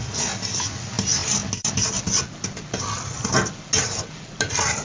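A steel ladle stirring and scraping bubbling syrup in a steel kadhai, in a run of irregular scrapes, with a sharp knock of metal on metal about four seconds in.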